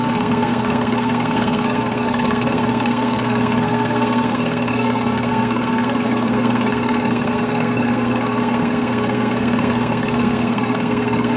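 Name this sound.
film projector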